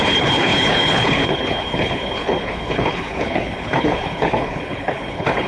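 Steam locomotive moving slowly along the track, its wheels clicking irregularly over the rail joints. The level drops slightly about one and a half seconds in.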